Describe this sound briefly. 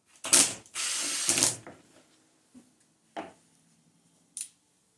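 Cordless drill driving screws in several short bursts, fastening a wooden stop block to a plywood table-saw jig.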